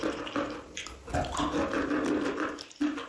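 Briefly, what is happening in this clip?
Close-miked chewing and biting of chalk: wet, squishy mouth sounds mixed with irregular crunching clicks.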